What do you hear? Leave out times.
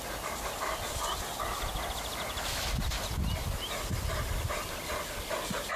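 Puppies play-fighting on grass, panting.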